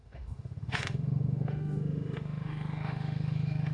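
A small engine running steadily with a low, fast-pulsing hum. It grows louder over the first second and then holds level. A single sharp click comes about a second in.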